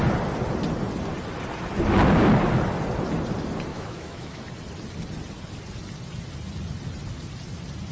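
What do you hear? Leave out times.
Heavy rain with rolling thunder.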